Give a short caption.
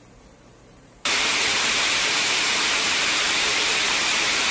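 Rushing white-water rapids: a steady, hissing rush of churning water.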